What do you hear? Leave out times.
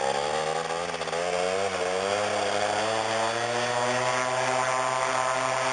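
Paramotor engine and propeller running up to full power for a takeoff.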